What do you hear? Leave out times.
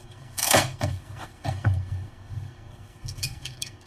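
Cellophane shrink-wrap being torn and crinkled off a sealed trading-card box, among the knocks and clicks of cardboard boxes being handled and opened.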